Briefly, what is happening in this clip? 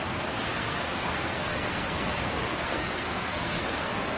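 Water from an indoor fountain's jet and cascades splashing steadily: an even, unbroken hiss.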